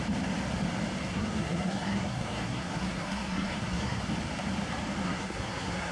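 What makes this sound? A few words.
thunder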